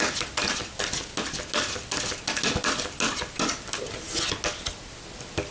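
A deck of oracle cards being shuffled by hand: quick, irregular crisp clicks and slaps of card on card, several a second, thinning out about four and a half seconds in.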